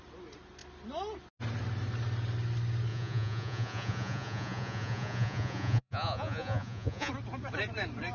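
Twin Yamaha 225 outboard motors running with the boat underway, a low steady drone that turns much louder for about four seconds from about a second in. Voices talk over it in the last few seconds.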